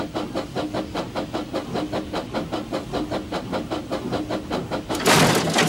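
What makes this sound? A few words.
train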